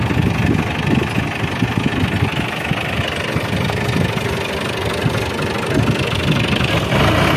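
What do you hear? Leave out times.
Tractor diesel engine running low and uneven.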